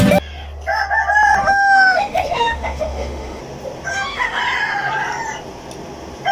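Roosters crowing: a long crow about a second in, another about four seconds in, and a third starting at the very end.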